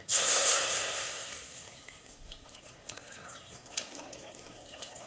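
Water from a kitchen faucet splashing into a stainless skillet in the sink, starting suddenly and fading away over about two seconds. Near the end, red wine pours faintly into a saucepan.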